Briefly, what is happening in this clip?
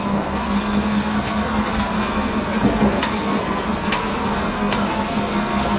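Tram running along its tracks, heard from inside near the driver's cab.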